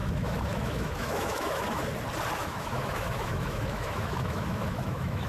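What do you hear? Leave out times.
Wind buffeting the microphone over lapping harbour water.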